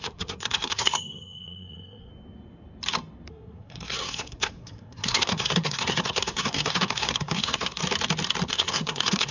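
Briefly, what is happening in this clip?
1949 Adler Favorit 2 thrust-action manual typewriter being typed on steadily.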